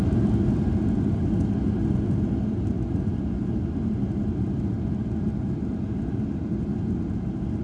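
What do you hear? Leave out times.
Boeing 737-800 landing, heard from a cabin window seat over the wing: a steady deep rumble of its CFM56-7B engines and rushing air on short final.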